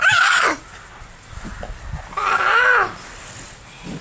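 An animal calling twice: a short, loud cry about a quarter second in, then a longer, rising-and-falling call about two and a half seconds in.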